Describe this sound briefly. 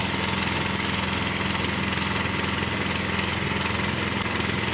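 Diesel-powered mortar plastering machine running steadily: its diesel engine, air compressor and screw pump make a constant mechanical drone with a steady whine, under the hiss of compressed air blasting mortar out of the spray gun.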